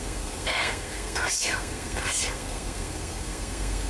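Three short, soft whispered bursts, about a second in and up to about two and a half seconds in, over near silence.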